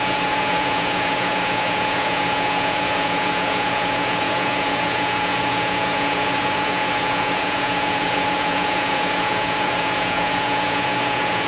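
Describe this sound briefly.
Steady whirring hum with a constant whine, from the TIG welding machine's cooling fan running during the weld.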